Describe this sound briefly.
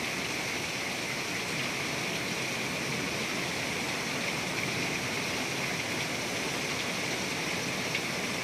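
Heavy thunderstorm rain pouring down steadily, a dense, even hiss with no breaks.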